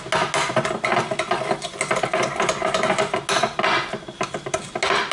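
Metal spoon stirring a gritty sugar-and-honey lip scrub in a bowl, scraping and clinking against the bowl in quick, irregular strokes.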